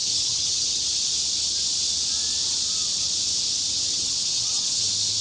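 Steady high-pitched chorus of cicadas buzzing in the trees, unbroken at an even level, with a few faint chirps under it.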